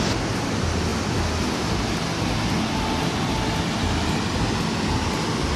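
Mountain river running through rocky rapids: a steady rush of white water.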